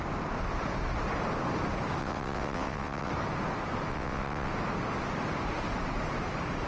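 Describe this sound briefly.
Ocean surf breaking and washing over a rock shelf.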